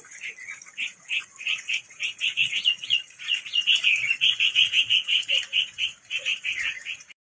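A small bird calling: a long run of short, high chirps that quickens to about five a second, then stops suddenly near the end.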